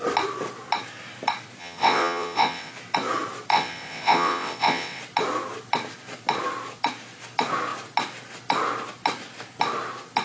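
Metronome ticking steadily at a little under two beats a second, pacing a workout, with softer noise between the ticks.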